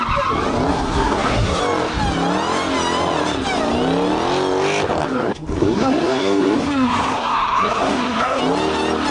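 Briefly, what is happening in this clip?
Jeep Grand Cherokee Trackhawk's supercharged 6.2-litre V8 running at high revs while its tyres squeal and warble in a burnout.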